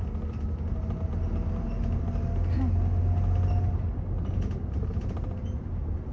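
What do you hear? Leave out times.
London double-decker bus heard from the upper deck while driving.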